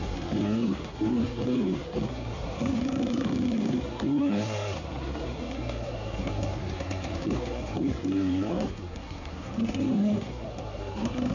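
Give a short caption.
Off-road motorcycle engine running under way, its revs rising and falling again and again as the throttle is opened and closed.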